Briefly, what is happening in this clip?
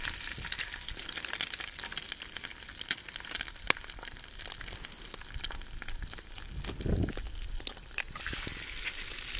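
Food frying in a pan: a steady sizzle with frequent small pops and crackles.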